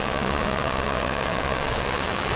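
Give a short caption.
Steady city street traffic noise.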